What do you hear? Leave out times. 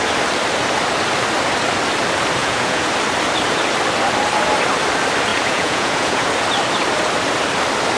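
Steady rush of falling water from a waterfall.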